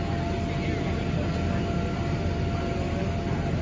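Steady low rumble of outdoor background noise, with a faint steady tone above it.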